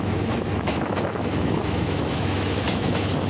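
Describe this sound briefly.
Passenger train running on the rails as it pulls out of a station and picks up speed, heard from an open window.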